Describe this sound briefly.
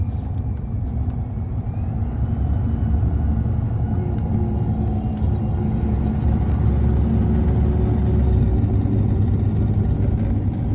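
Cummins ISX 11.9-litre six-cylinder diesel of a 2014 MCI D4500CT coach running with a steady low drone.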